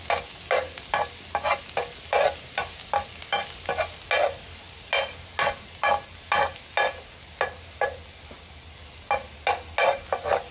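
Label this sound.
frying pan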